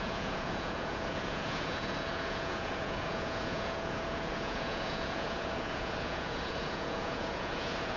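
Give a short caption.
Twin-engine Boeing 787 jet airliner climbing out after takeoff, its turbofan engines at takeoff thrust making a steady, even roar with a faint steady tone running through it.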